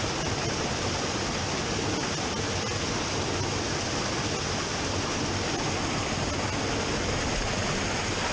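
Small waterfall splashing steadily into a shallow rocky pool: a continuous, even rush of falling water with a bright hiss.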